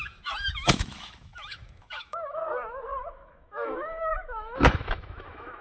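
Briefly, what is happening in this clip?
Podenco hounds yelping in short, wavering, high-pitched cries, typical of the dogs giving tongue on a rabbit's scent. Mixed with footsteps on dry ground and a couple of sharp knocks.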